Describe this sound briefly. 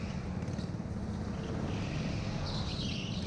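Go-kart engine running hard under the seat, with its note rising and falling through the corners, and a few short high tyre squeals.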